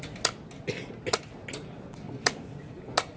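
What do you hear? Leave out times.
Rapid, irregular sharp clicks of wooden chess pieces being set down and chess clock buttons being pressed in fast blitz play, dozens of them, over a low murmur of voices in a hall.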